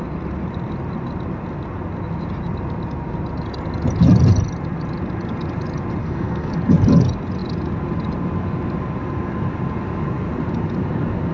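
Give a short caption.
Steady road and engine noise inside a car cruising on a highway, with a few short, loud low thumps.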